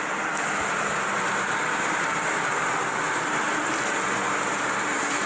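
Builders' material hoist (tower hoist) winch running steadily as the cage travels down the mast, then stopping near the end.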